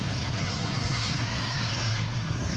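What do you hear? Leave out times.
Several small 50–90cc youth ATV engines running and revving as the quads race, the pitch rising and falling with the throttle.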